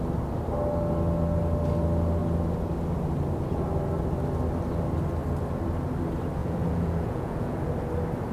Allentown, PA, USA - North Muhlenberg Street
A recording of the traffic that is commonplace to Tilghman Street.